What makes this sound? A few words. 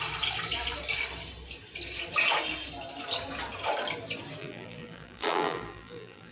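pouring milk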